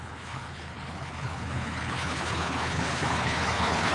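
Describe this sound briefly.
Road noise inside a moving passenger van on a highway.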